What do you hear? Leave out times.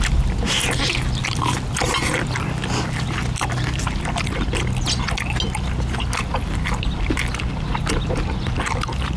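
People eating at close range: wet chewing and slurping, with scattered short clicks and smacks throughout.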